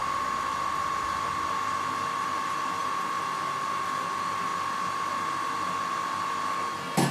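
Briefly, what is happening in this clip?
A few clicks and knocks as the flywheel is set in position.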